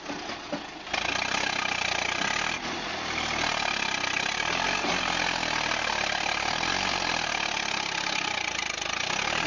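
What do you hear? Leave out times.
Swaraj 744 tractor's three-cylinder diesel engine running hard and steady under heavy load while hauling a trolley loaded with soil through mud.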